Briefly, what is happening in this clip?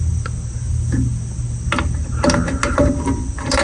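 Scattered faint clicks and taps of small 12AU7 vacuum tubes being handled and pushed into their sockets on the amplifier board.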